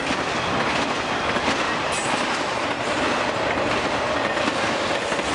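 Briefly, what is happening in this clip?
Loaded intermodal well and spine cars, carrying containers and highway trailers, rolling past at speed: a steady rumble of steel wheels on rail, with scattered clicks as the wheels cross rail joints.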